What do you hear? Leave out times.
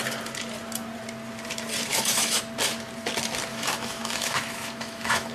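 Plastic model-kit sprues and their plastic bags being handled: irregular light clicks, taps and crinkles as parts are bagged and the next bag is taken out.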